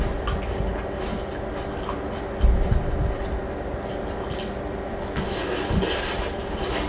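A wooden spoon scoops Trix cereal with marshmallows through milk in a glass bowl, with a few soft knocks and scrapes. Then comes a bite and the crackly crunch of the cereal being chewed, loudest around five and a half seconds in.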